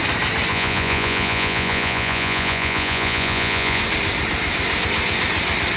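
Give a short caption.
Jiang Fa single-cylinder diesel engine idling steadily, an even fast run of firing pulses, as it drives a bandsaw mill through a rubber belt.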